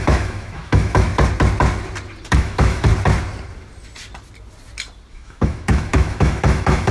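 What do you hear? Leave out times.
Wire mesh being fixed to a wooden cage frame with a staple gun.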